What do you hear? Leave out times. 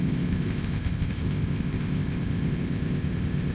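Ducati Streetfighter V4S's V4 engine running at low revs while cruising.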